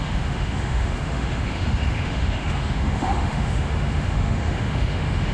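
Outdoor creek-bank background: a steady low rumble with a few faint, short bird chirps about two seconds in.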